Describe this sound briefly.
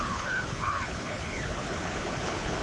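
Ocean surf washing on the shore, with wind buffeting the camcorder microphone.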